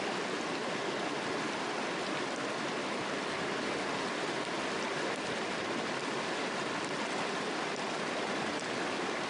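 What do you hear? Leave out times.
Shallow stream rushing steadily over rocks, with a few light clicks here and there.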